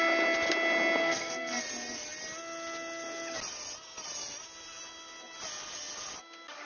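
Combination jointer-planer running with a steady motor hum while a hardwood board is fed over its cutterhead. Several bursts of cutting noise come as the blades take the board, and the motor's pitch dips slightly under the load.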